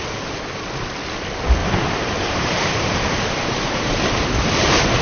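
Sea surf washing on the shore, swelling from about one and a half seconds in and strongest near the end, with wind on the microphone and a short low thump about one and a half seconds in.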